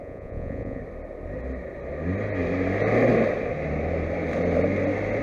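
Lada Niva 21214's engine revving under heavy load as it tries to climb out of a muddy stream, the wheels spinning in mud and water with the front end not gripping. The revs rise about two seconds in and stay up.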